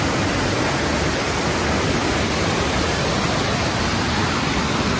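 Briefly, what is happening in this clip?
A waterfall's steady, loud rush of falling water.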